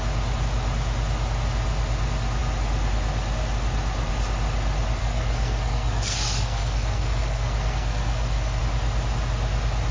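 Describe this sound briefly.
Truck's diesel engine held at raised rpm to build air-brake pressure.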